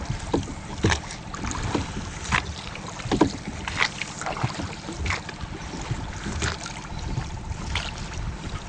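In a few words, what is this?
rowboat oars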